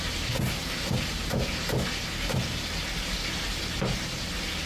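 Knife chopping green pepper on a cutting board: about seven uneven chops, most in the first half and one more about four seconds in, over a steady hiss.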